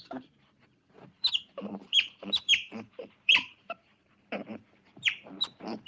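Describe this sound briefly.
Sea otter floating on its back with its paws at its mouth, giving about a dozen short, high squeaky chirps that drop sharply in pitch. Between the chirps there are choppy crunching or smacking sounds.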